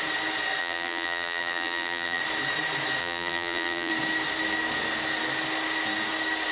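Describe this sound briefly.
FE magnetic drill's motor running steadily while its annular cutter bores through steel plate, a constant whine with a lower hum.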